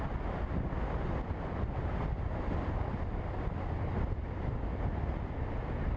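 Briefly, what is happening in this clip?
Steady wind rush on the microphone of a camera on a moving motorcycle, with the motorcycle's engine and road noise underneath.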